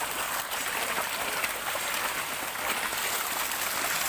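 Water splashing and churning as a dense crowd of koi and other fish thrashes at the surface of a pond, a steady crackling spatter of many small splashes.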